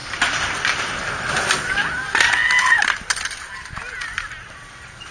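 Skateboards rolling and clacking at a skatepark, with several sharp board impacts in the first half, the loudest about two seconds in. Around one and a half to two and a half seconds in, a few short calls rise and fall in pitch over the skating noise.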